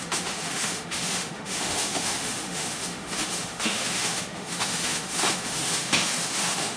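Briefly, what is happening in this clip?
Aluminium foil crinkling and rustling as hands wrap and roll it tightly around a log of dough, with many small sharp crackles throughout.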